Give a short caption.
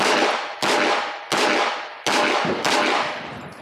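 Walther PDP Fullsize 4.5-inch pistol firing a string of about eight shots, some singly and some in quick pairs, each report trailing off in a short echo.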